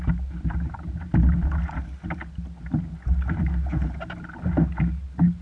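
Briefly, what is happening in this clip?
A big striped bass thrashing and splashing at the side of a plastic kayak as it is grabbed and hauled aboard by hand, with repeated knocks and thumps against the hull over a steady low rumble.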